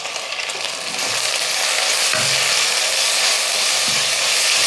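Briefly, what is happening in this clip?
Onions, tomatoes and ginger-garlic paste sizzling softly and steadily in oil in a stainless-steel pressure cooker as they are stirred and sautéed with a steel ladle, with a few light clicks of the ladle against the pot.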